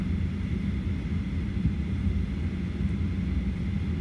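Steady low rumble with a faint, steady high whine inside the passenger cabin of a Boeing 737-800 on the ground before departure.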